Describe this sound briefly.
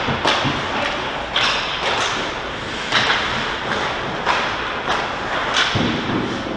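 Ice hockey play: skates scraping and carving on the ice.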